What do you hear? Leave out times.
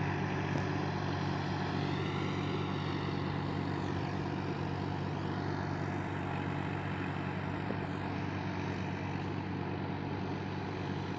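Massey Ferguson 1035 DI tractor's three-cylinder diesel engine running steadily at an even pitch as the tractor works a flooded paddy field on cage wheels.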